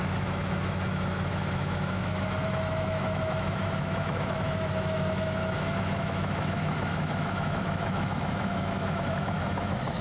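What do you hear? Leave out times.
Caterpillar D6M LGP bulldozer's diesel engine running steadily under load while it pushes dirt.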